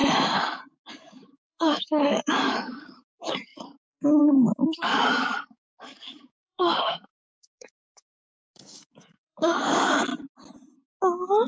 Speech > Solo speech
Sexy Persian female moaning while having sex